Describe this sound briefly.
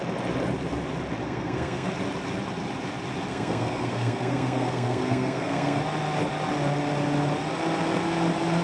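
Upright variable-speed blender puréeing broccoli soup, its motor pitch rising step by step as the speed dial is slowly turned up from the lowest setting.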